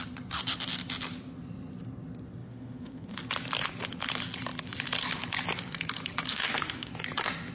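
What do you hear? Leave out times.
Plastic wrapping of an L.O.L. Surprise ball being torn and peeled off by hand, crinkling. A few clicks come first.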